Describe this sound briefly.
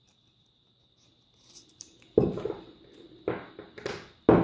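Indistinct voice sounds that rise and fall in pitch.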